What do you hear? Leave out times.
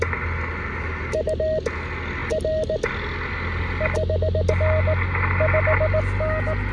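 Morse code (CW) from an HF transceiver's speaker: a single steady tone keyed in dots and dashes over band hiss.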